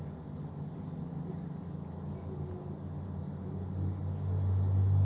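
A cricket chirping steadily in the background, a high note pulsing about five times a second, over a low hum that grows louder about four seconds in.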